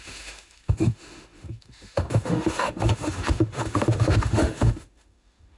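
Paperboard lotion cartons being handled and shifted inside a cardboard shipping box: irregular rustling, scraping and light tapping of card on card, starting about half a second in, busiest in the middle, and stopping about four and a half seconds in.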